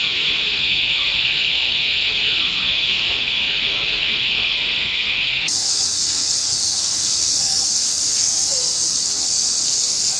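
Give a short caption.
A steady, unbroken drone of insects, typical of a cicada chorus.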